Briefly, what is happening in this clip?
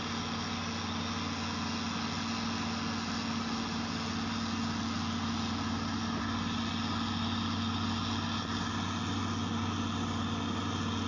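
Bulldozer's heavy diesel engine running at a steady pitch, growing slowly louder as it draws nearer.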